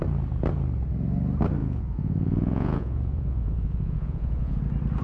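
Yamaha MT-07's parallel-twin engine running at low road speed, its revs rising and falling several times, with a few sharp clicks in the first half.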